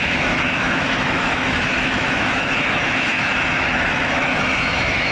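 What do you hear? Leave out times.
Jet airliner engines running steadily with a loud, even noise.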